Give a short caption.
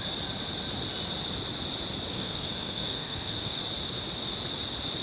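Chorus of insects in the bush: a faint, steady, high-pitched buzzing drone with several pitches layered on top of each other.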